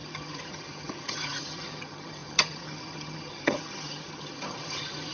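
Marinated fish pieces frying in oil in an aluminium pot, stirred with a wooden spatula, with a steady sizzle and two sharp knocks of the spatula against the pot about two and a half and three and a half seconds in.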